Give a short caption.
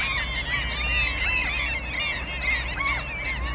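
A flock of birds calling: many short, overlapping chirping calls throughout, over a low steady rumble.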